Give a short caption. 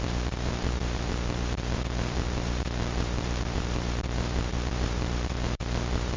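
Steady static hiss with a low electrical hum under it: the sound of a lost transmission signal.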